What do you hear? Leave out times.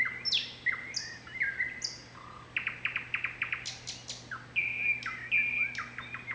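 A songbird singing at night: phrases of rapid repeated notes and short whistles, separated by brief pauses, over a steady low hum.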